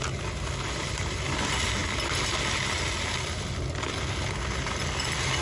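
Dry granola poured from a plastic pouch into a glass bowl: a steady rattling trickle of flakes and clusters, with a few small clicks as pieces land.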